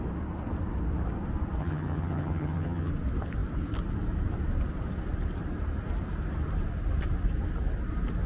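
Harbourside city ambience: a steady low rumble of road traffic and boat engines, with a few faint scattered clicks.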